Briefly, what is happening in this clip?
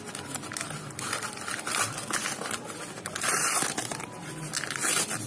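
A black plastic courier mailer being torn open and crumpled by hand.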